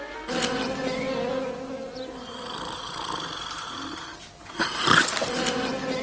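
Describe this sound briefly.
A man snoring while dozing: two long buzzy snores, each trailing off into a thin whistle.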